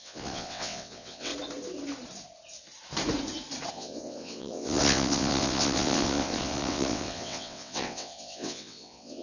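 Domestic pigeons cooing while they feed, with scattered light taps. From about two and a half to seven and a half seconds in, a loud rushing noise covers the cooing.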